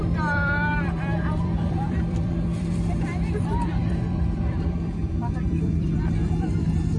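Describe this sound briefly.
Airliner cabin noise while taxiing after landing: a steady low engine rumble with a constant droning hum.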